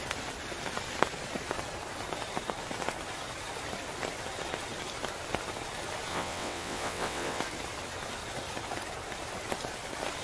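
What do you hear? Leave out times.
Steady rain falling, with many scattered sharp drops tapping close by.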